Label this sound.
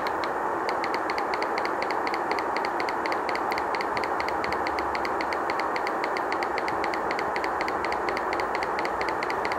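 button clicks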